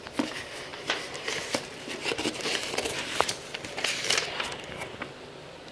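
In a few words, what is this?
paper and cardboard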